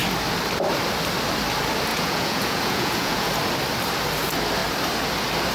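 Steady outdoor hiss with small handling sounds of leaves and tape being worked on a canvas; one short tap about a second in.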